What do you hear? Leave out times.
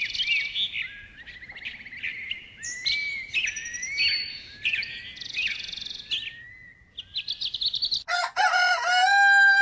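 Birdsong: a mix of quick chirps, whistles and buzzy trills.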